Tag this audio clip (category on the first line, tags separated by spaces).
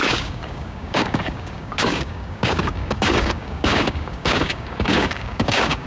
Sound effects > Human sounds and actions
Snow Outside Boots Walking Foley Footsteps Crunch